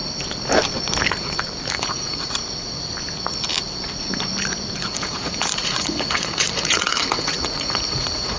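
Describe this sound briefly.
Scattered soft clicks and crunches from cats, a few at a time with gaps between.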